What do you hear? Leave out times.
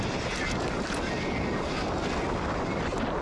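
Wind buffeting the microphone of a pack-mounted action camera while a Trek Stache 7 mountain bike rolls over a dirt singletrack, with steady tyre rumble and a few small clicks and rattles from the bike.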